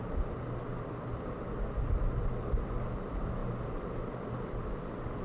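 Steady low rumbling background noise, with a brief sharp click just before the end.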